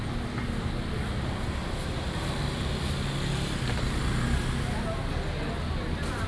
Guofu 6th St., Hualien City - Walking in the traditional market
Walking in the traditional market, traffic sound
Binaural recordings
14 December, 17:21